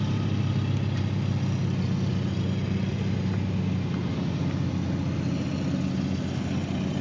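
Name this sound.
vehicle engine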